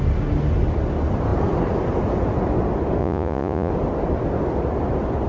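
A steady low rumble of wind.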